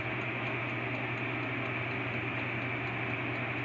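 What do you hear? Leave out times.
Black & Decker toaster oven baking: a steady hum with the even ticking of its timer, and a few faint clicks.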